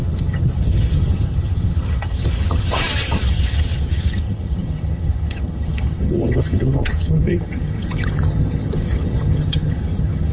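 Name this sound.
boat motor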